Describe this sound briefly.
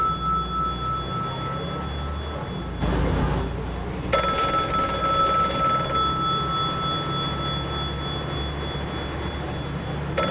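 City bus running, its low engine rumble heard from inside the cabin.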